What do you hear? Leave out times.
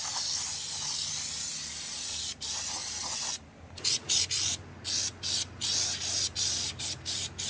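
Compressed-air spray gun with a screw-on canister spraying coating along a car's bare rocker panel.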